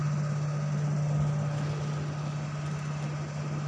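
A steady low machine hum with an even hiss over it.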